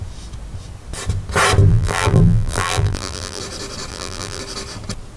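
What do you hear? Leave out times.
Charcoal scratching and rubbing on medium-surface drawing paper, in spells of quick strokes with pauses between them.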